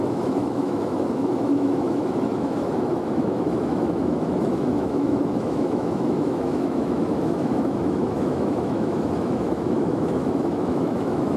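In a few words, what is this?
freight train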